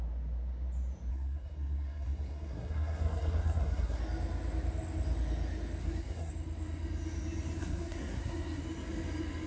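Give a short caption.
An empty coal train approaching and passing.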